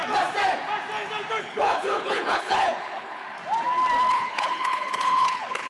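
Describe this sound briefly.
A group of basketball players shouting and yelling together in a team huddle.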